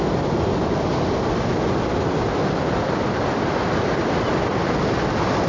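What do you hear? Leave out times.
Ocean surf breaking at a beach, a steady rush of wave noise with wind on the microphone. The hiss shifts abruptly a couple of times.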